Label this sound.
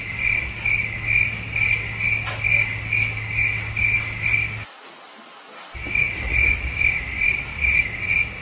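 cricket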